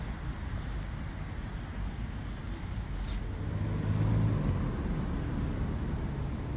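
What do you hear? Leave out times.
Outdoor traffic noise: a steady background hum of road vehicles.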